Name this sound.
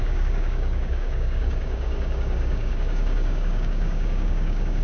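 diesel engine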